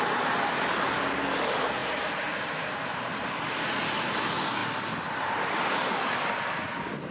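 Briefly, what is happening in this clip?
Jet airliner engines running as the plane passes on its landing approach: a steady rushing noise with a faint whine.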